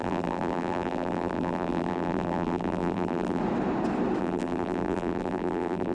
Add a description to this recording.
A couples of trains passing through this underground railway station in Budapest. I was walking through here and the natural reverb of the place was so nice that i decided to take a few minutes and record it. Recorded with a Zoom H6 XY mic.